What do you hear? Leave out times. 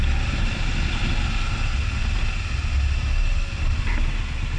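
Can-Am Spyder ST Limited's V-twin engine running steadily under way.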